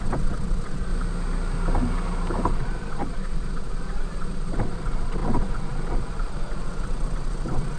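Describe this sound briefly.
Car cabin noise picked up by a dashcam's built-in microphone: a steady low engine and road hum, loud and overloaded.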